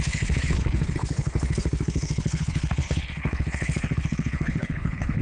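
Dirt bike engine running at low revs up close, a fast, even beat of exhaust pulses.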